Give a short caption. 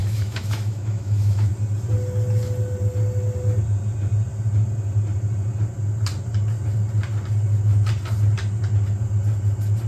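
Steady low hum of a powered-on 3D printer's cooling fans.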